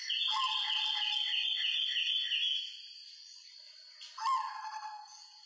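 White zebra dove (perkutut) cooing: a quick rattling run of about eight notes lasting some two and a half seconds, then a shorter single call. A steady high whine sounds throughout.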